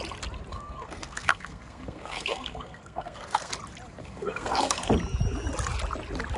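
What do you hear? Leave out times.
Kayak paddle strokes in calm water: irregular splashes and drips from the paddle blades.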